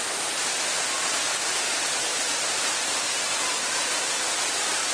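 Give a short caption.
Steady, even rushing of falling water, unbroken and without rhythm.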